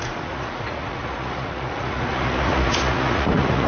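Steady low hum and faint hiss, with a light click about three seconds in and, just after it, a short hummed "mm" from someone eating hot food.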